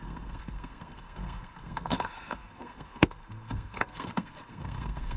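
Handling noise of a plastic lunch box being closed and packed into a fabric lunch bag: rustling with several sharp plastic clicks and knocks, the loudest about three seconds in.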